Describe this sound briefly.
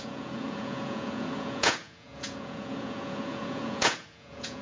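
Weihrauch HW5 T revolver firing .17 HMR cartridges from its .22 WMR cylinder.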